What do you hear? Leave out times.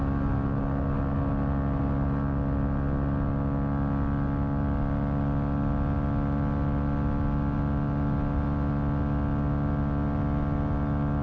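Yamaha MT-125's single-cylinder four-stroke engine running hard under full throttle, with wind rushing over the microphone.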